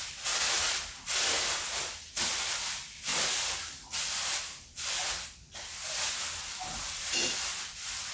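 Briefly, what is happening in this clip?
Clear plastic sheeting crinkling and rustling in irregular bursts as it is folded by hand around a roll of timing belt.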